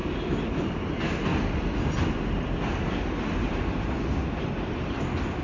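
R160A subway car running underground, heard from inside the car: a steady rumble of wheels on rail with a few faint clicks from the track.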